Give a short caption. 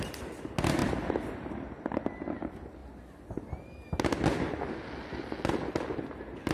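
Fireworks going off in a dense run of bangs and crackling from aerial shells and firecrackers.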